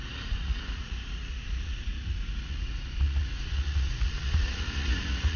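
Off-road vehicle engine running, rising in pitch near the end as it is revved, over a heavy low rumble.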